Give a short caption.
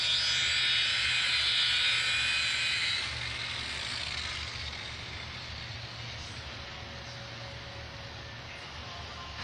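Rotary polisher with an 8-inch Turbobuff compound pad running, a steady high whine of several tones as it buffs compound on a surface wet-sanded to 3000 grit.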